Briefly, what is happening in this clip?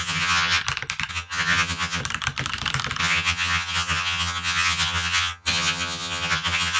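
Fast continuous typing on a Drevo Gramr mechanical keyboard with tactile Outemu Brown switches, doubleshot OEM keycaps and lubed stabilizers: a dense run of key clacks.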